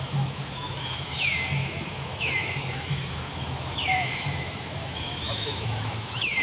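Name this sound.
animal calls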